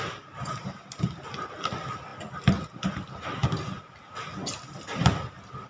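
Spatula mixing sweet potato strips with batter in a stainless steel bowl on a steel counter. A handful of dull knocks at irregular intervals, with wet scraping between them.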